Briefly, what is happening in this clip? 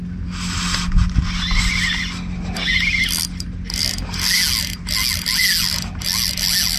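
Spinning reel ratcheting and whirring in irregular bursts, with short squeals, as a hooked fish is played. A steady low hum runs underneath.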